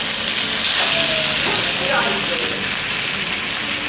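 Besan-coated okra pieces sizzling steadily as they shallow-fry in hot oil in a pan, turned with a spatula.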